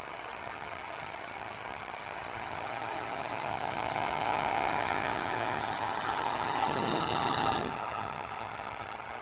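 1962 Pontiac Grand Prix's 389 cubic-inch V8 running as the car drives at low speed, with engine and tyre noise growing louder as it approaches. The sound drops off suddenly about seven and a half seconds in.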